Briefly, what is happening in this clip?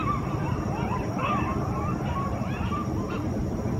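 A pack of coyotes yipping and howling together: many short, wavering calls overlap at once, rising and falling in pitch.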